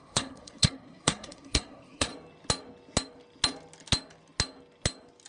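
Hammer blows on the steel anchor stud of a glass disc strain insulator clamped in a vise, driving the stud out of its cemented steel cap. About a dozen evenly spaced strikes, roughly two a second, each with a short metallic ring; the blows stop shortly before the end.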